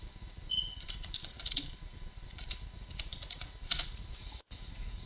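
Typing on a computer keyboard: scattered runs of key clicks, one louder click about two-thirds of the way through, over a low steady hum.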